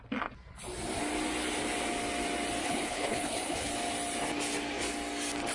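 RYOBI pressure washer starting up about half a second in after a few small clicks. It then runs steadily, its motor humming under the hiss of the high-pressure jet spraying a boat's transom and outboard bracket.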